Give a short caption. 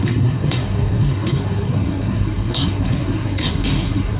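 Metal spoon and fork clicking against a plate and bowl while someone eats. There are about half a dozen light clicks.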